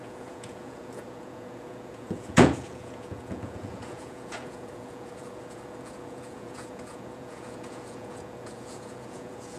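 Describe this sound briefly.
Scrapbook paper being picked up, rustled and pressed onto a canvas, with small clicks and taps of crafting tools.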